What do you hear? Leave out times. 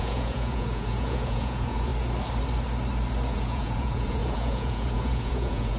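A steady low machine hum, like an idling motor, runs throughout. Under it, water splashes as it is poured from a plastic watering can onto a wool rug on a concrete floor.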